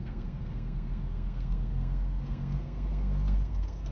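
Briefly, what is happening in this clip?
Keys jangling and clicking.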